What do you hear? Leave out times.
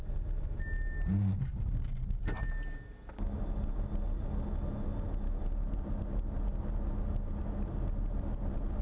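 Audi Q2 driving on a test track, a steady heavy rumble of road and engine noise.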